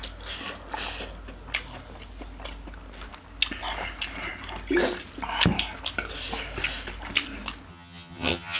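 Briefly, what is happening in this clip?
Close-miked eating of rice and chicken curry by hand: wet chewing, lip smacking and the squish of fingers in the rice, over a steady low hum.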